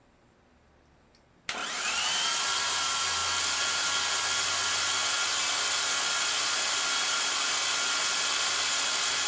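Starter motor cranking a rebuilt Mazda 3.0 L V6 with its spark plugs out, so it spins steadily without firing. It kicks in suddenly about one and a half seconds in, with a whine that rises briefly and then holds steady. The engine is being cranked to build oil pressure, but no oil is yet reaching the valve train.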